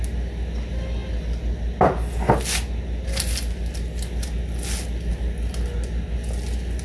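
Two sharp knocks about half a second apart, then the soft scraping strokes of a spatula spreading chocolate butter icing across a sponge cake, over a steady low hum.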